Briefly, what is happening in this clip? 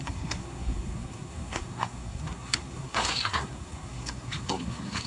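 Pages of a paperback coloring book being turned by hand: quiet paper rustles and small ticks.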